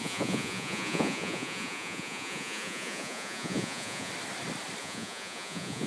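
Ocean surf washing over a rocky reef shelf as a steady hiss, with wind buffeting the microphone in low rumbling gusts several times.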